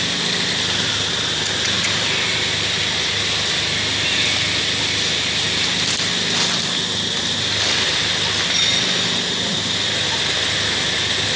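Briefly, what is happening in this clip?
Steady high-pitched drone of an insect chorus, with a few faint short clicks scattered through.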